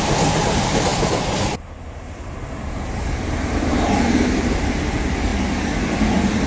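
Empty freight flat wagons rolling past close by, with a loud rumble and clatter of wheels on rail. About one and a half seconds in, an abrupt cut to a TransPennine Express passenger train passing through; its sound rises as it comes closer, with a low hum under it.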